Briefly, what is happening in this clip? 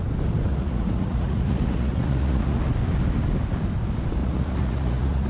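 Steady, loud wind rushing over a camera microphone on the front of a moving SUV, a constant low rumble mixed with road noise from the car driving at speed.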